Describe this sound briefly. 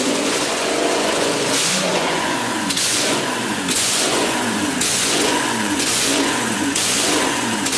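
Freshly rebuilt BMW M30B30V straight-six with twin Zenith INAT carburettors, on an engine stand with no exhaust manifold fitted, being started.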